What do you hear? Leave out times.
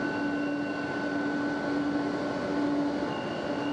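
Metro train standing at the platform with its on-board equipment running: a steady hum with a low tone and a higher whine held throughout.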